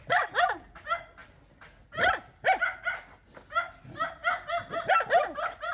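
A dog yelping and whining: a run of short high cries, several sliding down in pitch, coming quicker and closer together in the second half.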